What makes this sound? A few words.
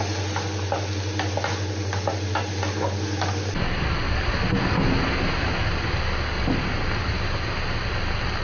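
stirring pot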